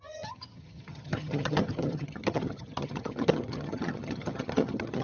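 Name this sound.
handling noise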